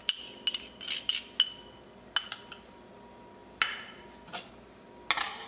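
Metal utensil clinking sharply against the cup and saucepan as cornstarch slurry is stirred into a simmering sauce, a clink about every half second at first, then a few spaced taps. Near the end a wire whisk starts beating in the saucepan with rapid clinking.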